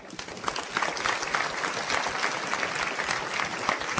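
Audience applauding, breaking out suddenly and holding steady: many hands clapping at once.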